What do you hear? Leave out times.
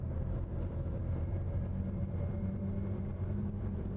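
Scania OmniCity single-deck bus's diesel engine running under way, heard from inside the passenger saloon over steady road noise. The engine note rises several times as the bus pulls and changes speed.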